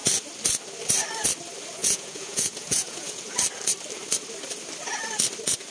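Stick (arc) welder tack-welding steel roller chain: a string of short crackling bursts from the arc, struck and broken again and again at an uneven pace of one or two a second, over a steady hiss.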